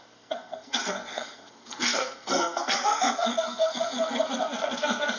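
Men laughing hard, breaking into coughing and wheezing fits. It begins about a second in and grows dense from about two seconds in.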